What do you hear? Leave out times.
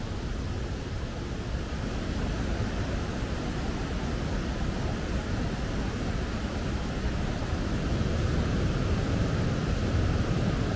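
Waterfall.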